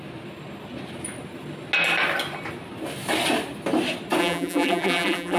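Metal spoon stirring and scraping in a nonstick frying pan of thickened milk with sugar just added: a sharp clink about one and a half seconds in, then repeated scrapes, two to three a second.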